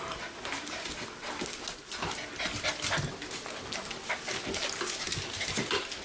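Young puppies scrambling about on a tile floor, their claws ticking and scrabbling on the tiles in quick irregular clicks, with small puppy vocal sounds mixed in.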